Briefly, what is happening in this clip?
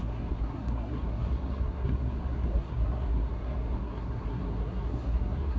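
Steady low machine hum with a few even tones running through it, with a few faint clicks from eating rice and meat by hand.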